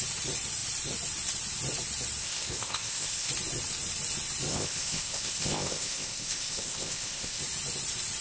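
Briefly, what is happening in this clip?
Diced onion frying in oil in a frying pan, giving a steady sizzling hiss.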